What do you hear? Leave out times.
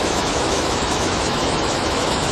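Steady, dense rain, an even wash of noise with no single drops standing out and no change in strength.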